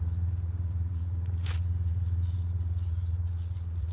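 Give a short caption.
A steady low rumble, with a few sharp clicks and knocks as gear is handled at a motor scooter's seat and storage.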